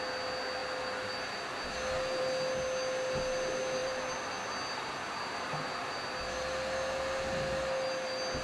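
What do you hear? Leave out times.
Bauer UVF-01 water-filter vacuum cleaner's 2000 W motor running steadily: a constant whine over a rush of air.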